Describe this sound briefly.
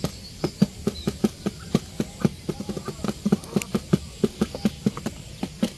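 Quail pecking grain off a cardboard sheet.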